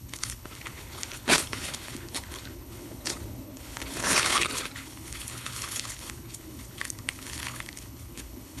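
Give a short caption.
Hands squishing and kneading white slime in a plastic bowl, with crackling and crunching as the crumbly mass is squeezed.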